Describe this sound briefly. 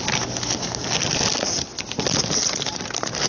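Paper rustling and crinkling with pencils scratching on a large paper sheet: irregular scratches and small clicks, a few louder than the rest.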